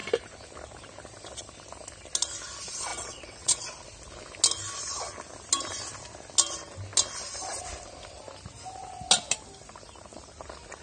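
A metal ladle clinking and scraping against a metal wok, about ten sharp irregular strikes, as pumpkin pieces in tamarind water are stirred. Underneath, the liquid simmers and bubbles.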